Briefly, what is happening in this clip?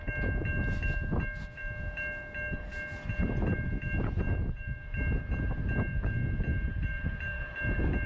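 Level-crossing warning bell ringing steadily, with wind gusting on the microphone.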